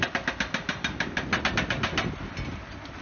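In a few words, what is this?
hydraulic breaker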